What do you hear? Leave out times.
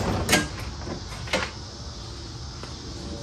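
A long black metal bracket being worked loose and lifted out of a Lexus GX470's front end: a string of clunks and scrapes of metal on metal.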